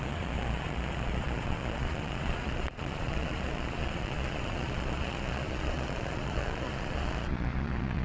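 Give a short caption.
Steady heavy rain with rushing runoff water, a loud even hiss.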